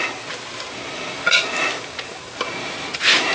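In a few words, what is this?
pots and pans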